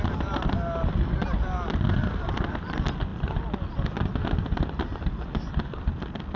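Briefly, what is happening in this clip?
Aerial fireworks bursting.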